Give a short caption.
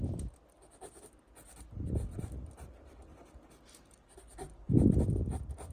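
Paper Mate Sharpwriter pencil drawing on a sheet of sketch paper.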